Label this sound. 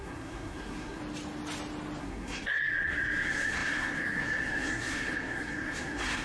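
ringing tone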